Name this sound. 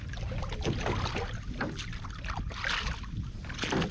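water splashing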